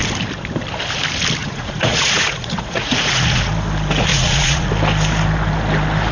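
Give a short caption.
Wind buffeting the microphone and water splashing and rushing against a sailing dinghy, in uneven gusts.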